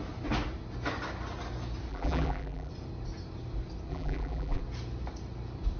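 Kitchen handling sounds: a few soft knocks, with a brief louder scrape about two seconds in, over a steady low hum.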